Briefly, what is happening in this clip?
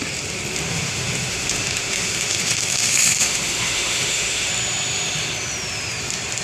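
Thin batter wrapper sizzling in a hot nonstick frying pan.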